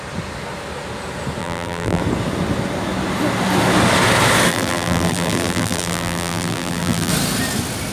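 A large truck driving past on the highway. Its noise swells to a peak about halfway through, then fades.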